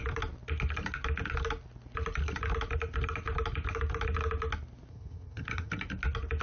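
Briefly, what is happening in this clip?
Lily58 Pro split keyboard with a 3D-printed case, fitted with Blue Velvet tactile switches lubed with 3204 on the housings and 205g0 on dipped springs under DSA keycaps, being typed on fast and continuously. The keystrokes run densely together.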